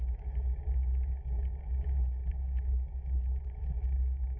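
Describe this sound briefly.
Fat bike riding over packed snow, heard through a camera mounted on the bike: a loud, steady low rumble from the tyre and frame vibration, with many small clicks and rattles.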